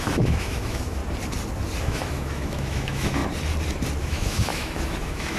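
Handling noise from a handheld camera: two dull thumps, the louder about half a second in and another near the end, with a faint low rumble between them.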